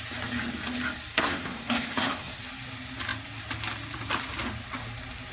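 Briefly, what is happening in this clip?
A steel spoon stirring onions and tomatoes frying in oil with turmeric and chilli powder in a clay pot. The masala sizzles steadily, and the spoon makes irregular scrapes and clicks against the pot.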